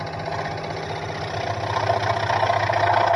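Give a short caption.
Sealey SM1302 scroll saw running, its reciprocating blade sawing through a wooden board, over a steady motor hum.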